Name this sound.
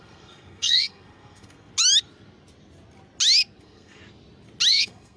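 canary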